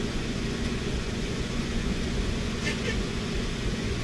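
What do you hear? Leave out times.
Steady low background hum and rumble.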